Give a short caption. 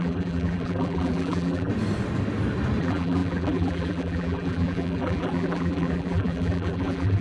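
Loaded freight cars rolling past at slow speed, steel wheels clattering over the rail joints in a steady rumble, with several brief high wheel squeals.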